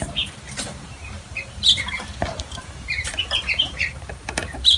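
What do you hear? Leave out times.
Fledgling house finch chirping.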